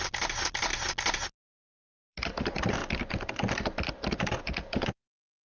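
Rapid camera shutter clicks in two bursts: the first stops about one and a half seconds in, the second runs from about two and a half to five seconds in, with dead silence between.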